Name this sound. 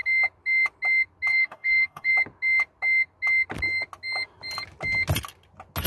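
warning chime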